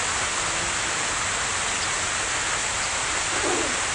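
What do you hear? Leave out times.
Steady outdoor ambience: an even hiss, strongest in the high range.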